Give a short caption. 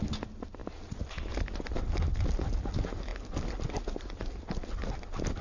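Search-and-rescue dog moving about, heard through a microphone worn on its body: irregular paw steps, knocks and rubbing of the wearable, over a constant low rumble. No barking.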